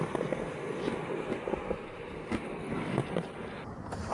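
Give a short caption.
Skateboard wheels rolling over pavement, a steady rumble with small clicks and knocks from the board.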